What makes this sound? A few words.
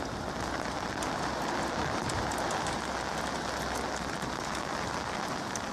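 rain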